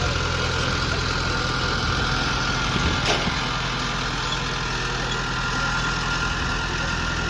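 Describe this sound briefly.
Small crawler bulldozer's diesel engine running steadily as the dozer pushes soil with its blade.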